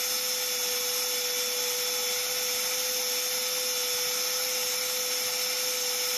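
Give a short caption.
Hoover Whole House Rewind vacuum running steadily, drawing air through its hose and crevice tool on a rug. The sound is a steady, unchanging whine over a loud rush of air.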